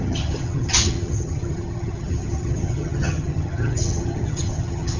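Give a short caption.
Steady low rumble of a moving train heard from inside the passenger carriage, with a few short sharp clicks scattered through it.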